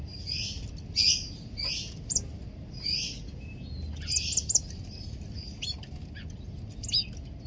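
Small caged songbirds chirping: short, sharp, high call notes at irregular intervals, some in quick pairs and triples.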